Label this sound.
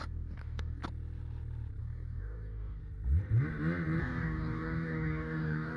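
snowmobile engine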